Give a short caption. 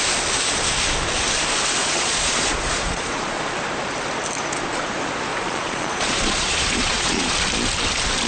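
Water running and trickling steadily onto rocks, with scattered small knocks and rustles.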